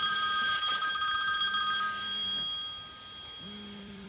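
A telephone ringing: a high, trilling ring that starts at once and fades out over about three seconds.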